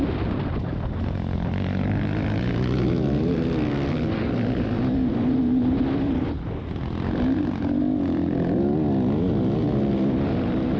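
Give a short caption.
Trail motorcycle engine running under load while being ridden off-road, its pitch rising and falling with the throttle, with two short drops in revs.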